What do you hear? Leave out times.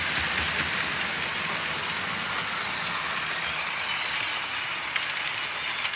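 A long Märklin HO model freight train, hauled by a BR 53 articulated steam locomotive, rolling on metal M-Track: a continuous rattling clatter of wheels on the rails. It swells and ebbs as the train comes closer and moves away.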